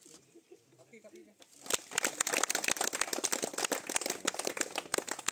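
A small group clapping, starting about one and a half seconds in and keeping on, after a couple of seconds of faint murmuring voices.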